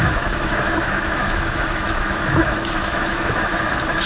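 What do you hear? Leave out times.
Wind rushing over the camera's microphone, with road-bike tyres on wet asphalt, during a fast descent.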